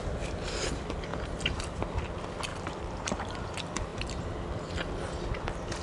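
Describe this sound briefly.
Close-up chewing and mouth noises of someone eating stir-fried mala noodles, with many small wet clicks and smacks scattered irregularly over a steady low hum.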